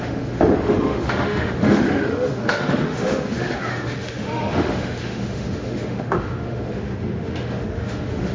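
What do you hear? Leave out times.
Busy bowling alley din: balls rolling on wooden lanes, with scattered sharp knocks of balls and pins and a steady low hum. People's voices, some high-pitched, carry on throughout.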